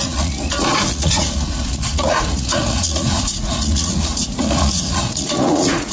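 Fideo noodles and sliced onion sizzling as they fry in oil in a metal pot, while a metal spoon stirs and scrapes through them in repeated irregular strokes.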